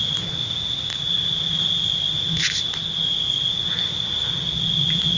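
A steady high-pitched whine on a single pitch, with a few faint clicks, the clearest about two and a half seconds in.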